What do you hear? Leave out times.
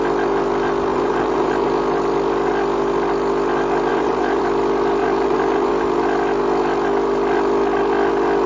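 Nescafé Gold Blend Barista coffee machine running with a steady mechanical hum while it dispenses coffee into a mug.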